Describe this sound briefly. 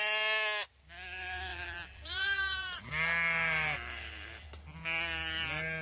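Goats and sheep bleating.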